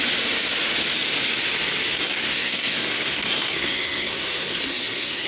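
An N scale model camera car running along the track, heard close up as a steady rushing hiss of wheels on rail, with a few light clicks about halfway through.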